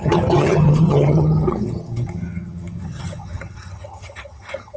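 Dromedary bull camel in rut calling: a loud, rough call for about a second and a half, then a lower drawn-out note that falls in pitch and dies away.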